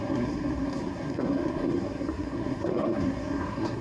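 Rackets striking a tennis ball back and forth in a baseline rally: sharp hits at a steady pace, about one every second and a half.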